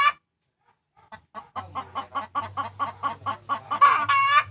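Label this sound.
chicken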